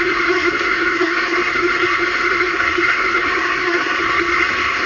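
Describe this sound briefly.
Electric espresso burr grinder running steadily, grinding coffee beans into a portafilter at a freshly set finer grind.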